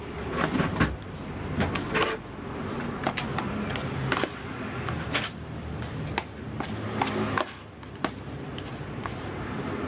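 A plastic scoop scraping and knocking against a plastic basin as moist fish-bait dough is mixed and pressed smooth, with irregular clicks and taps.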